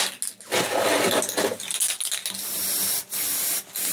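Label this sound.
spray can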